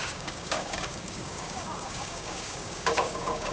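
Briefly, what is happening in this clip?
Batter sizzling as it is poured onto a hot cast-iron chrysanthemum-bread mold, with a steady hiss, a low hum beneath it, and a few sharp clicks.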